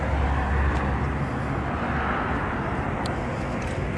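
Steady outdoor background noise: a low rumble and hiss with a few faint ticks, the deepest part of the rumble falling away about a second in.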